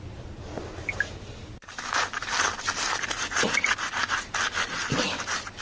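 Gloved fingers rubbing and scraping wet mud off a stone in damp soil: a quick, gritty run of scratching strokes that starts about two seconds in, after a faint start.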